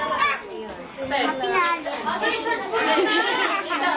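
Children chattering and calling out over one another, several voices at once, with a brief lull about a second in.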